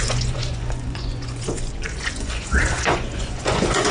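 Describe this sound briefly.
Wet handling of a raw chicken being deboned by hand in a stainless steel sink.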